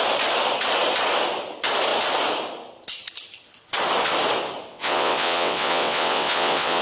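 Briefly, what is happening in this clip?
Semi-automatic pistol fired close by in quick strings of several shots, five strings in all with short pauses between them, the reports ringing on in the reverberant indoor range.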